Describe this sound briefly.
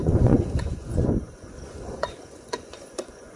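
Kayak poles clinking and knocking as they are pushed into a nylon duffel bag.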